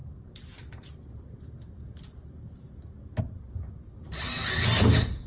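A powered screwdriver runs for about a second near the end, driving a screw home into a door hinge. A few faint clicks come before it, and one sharp click shortly before it starts.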